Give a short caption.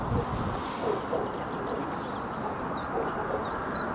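Open-air ambience on a field: a steady rushing noise.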